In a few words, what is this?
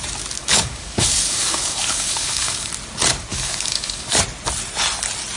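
slime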